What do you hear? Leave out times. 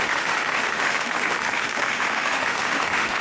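A crowd of people applauding, dense steady hand-clapping that keeps up at an even level throughout.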